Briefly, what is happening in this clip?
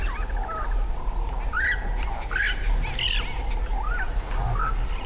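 Dusk wild ambience: a steady, high, pulsing insect trill, with short bird chirps scattered through it and a low steady rumble of wind underneath.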